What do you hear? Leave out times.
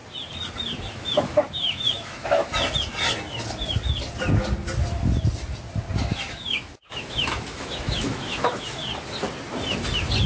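Chickens clucking and peeping: many short falling chirps, repeated all through.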